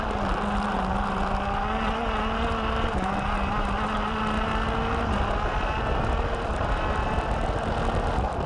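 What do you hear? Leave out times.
Racing kart engine running hard on track, heard from on board. Its pitch mostly holds steady with small steps.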